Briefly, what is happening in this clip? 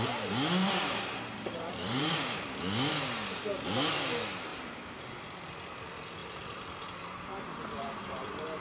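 Chainsaw revving up and dropping back again and again as it cuts into the base of a dead oak, heard from a distance.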